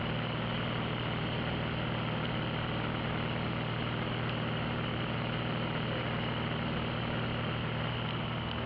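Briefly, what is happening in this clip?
Steady drone of a small propeller airplane's engine and airflow, heard from inside the cabin.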